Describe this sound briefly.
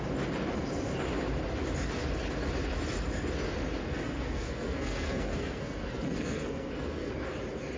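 81-717.5M metro car running through a tunnel, heard from inside the car: a loud, steady rumble with wheels clacking irregularly over the rail joints.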